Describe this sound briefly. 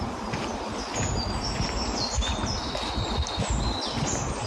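Footsteps on a dirt forest path.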